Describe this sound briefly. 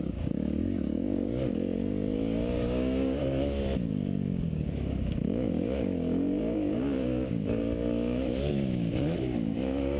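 Motocross bike's engine heard close up from a camera on the bike, revving hard and dropping back again and again as the rider accelerates, shifts and backs off around a dirt track.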